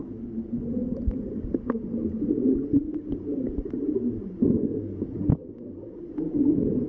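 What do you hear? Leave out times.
Muffled underwater sound picked up by a camera held under the water.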